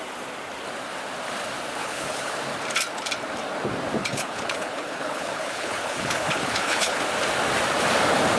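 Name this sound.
waves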